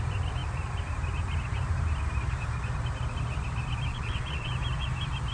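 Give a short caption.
A flock of waterbirds calling, many short high calls overlapping without pause, over a low steady rumble.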